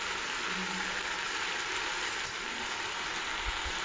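Jackfruit curry sizzling steadily under a steel plate lid in a steel kadai on medium heat, a soft even hiss with faint crackles.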